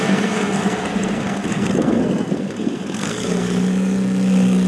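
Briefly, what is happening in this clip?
1973 MGB's four-cylinder pushrod engine running as the car is driven.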